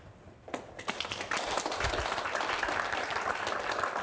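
Audience applauding, starting about half a second in and quickly settling into steady clapping.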